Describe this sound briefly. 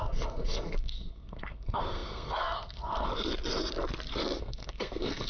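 Close-up mouth sounds of eating soft, fatty fish by hand: wet sucking and slurping on the flesh, with chewing and smacking clicks at irregular intervals.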